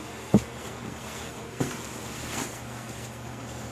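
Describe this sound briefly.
Plastic stretch film and bubble wrap rustling and crinkling as it is cut and pulled off a large cardboard box.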